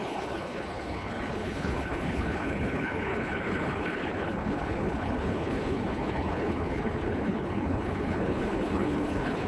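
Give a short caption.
Great Western Railway Hitachi Intercity Express Train running past along the platform: a steady rumble of wheels on rail with clickety-clack over the joints. Faint high tones come and go.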